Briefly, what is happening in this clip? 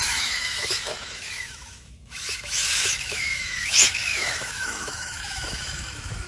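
Brushless electric motor of a HoBao Hyper VTE RC car whining as the throttle is worked, in several rising-and-falling sweeps over a steady hiss.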